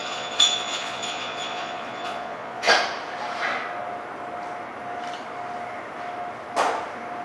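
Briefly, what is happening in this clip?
Knocks and clinks of bar glassware and tools while a cocktail is mixed.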